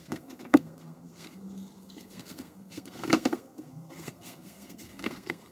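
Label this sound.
tarp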